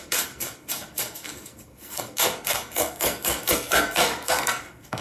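Tarot cards being shuffled by hand: a run of quick light taps, about four a second, with a short pause about one and a half seconds in.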